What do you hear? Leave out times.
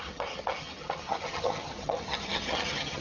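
Chalk writing on a chalkboard.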